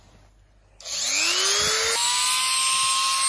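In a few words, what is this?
rotary tool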